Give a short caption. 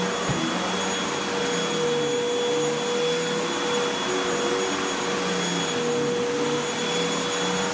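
Upright bagless vacuum cleaner running on carpet, a steady whine whose lower tone wavers as it is pushed back and forth.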